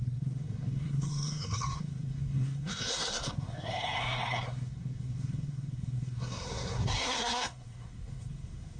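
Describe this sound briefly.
Goats bleating over and over: about a dozen wavering calls, several in quick pairs.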